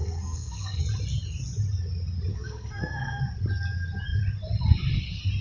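Chickens clucking, with a rooster crow about three seconds in, over a steady high hiss.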